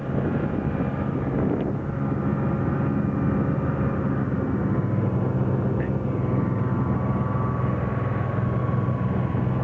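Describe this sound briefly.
Snowmobile engine running steadily while riding, heard up close.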